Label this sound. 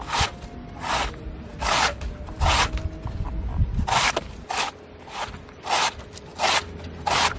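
knife cutting wood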